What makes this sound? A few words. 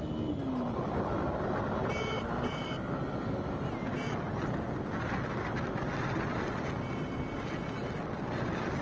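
motorcycle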